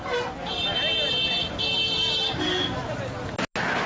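Vehicle horn honking: two long steady blasts about a second in, then a shorter, lower toot, over the chatter of a street crowd. The audio drops out for an instant near the end.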